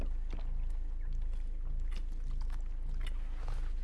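A person drinking from a plastic squeeze bottle: short wet gulps and crinkles of the plastic, over a steady low hum.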